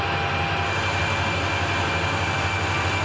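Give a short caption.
Metal lathe starting up and running steadily, with a low motor hum and a steady high gear whine, while it turns down a 50 mm steel bar.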